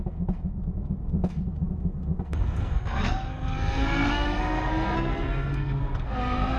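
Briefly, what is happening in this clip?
BMW M5's V10 engine under hard acceleration, heard from the cabin, climbing in pitch through several gears with quick drops at each upshift.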